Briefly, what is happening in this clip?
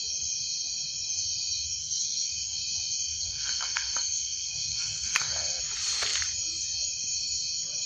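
Steady, high-pitched chorus of night insects, several pitches held without a break.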